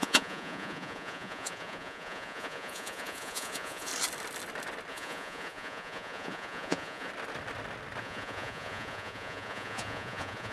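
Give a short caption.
Steady rain on the roof and body of a small van heard from inside, an even hiss throughout.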